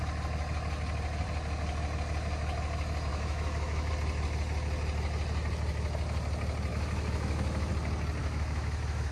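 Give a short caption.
2004 5.9 Cummins inline-six turbo diesel idling steadily.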